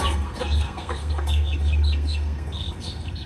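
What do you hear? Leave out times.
Backyard chickens clucking.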